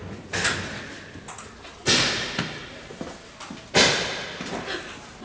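Three sudden impacts, like slams or thuds, each trailing off over about a second; the second and third are the loudest.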